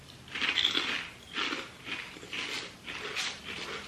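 Chewing a popped potato chip: a few short, crisp crunches about a second apart as it is bitten and chewed.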